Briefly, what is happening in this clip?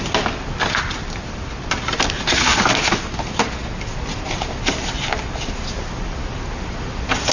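Stiff paper cover rustling and scattered light clicks and knocks as it is handled and fitted into a manual glue binding machine's clamp.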